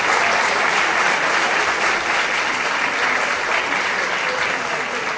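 Audience applauding: steady clapping that eases off slightly near the end.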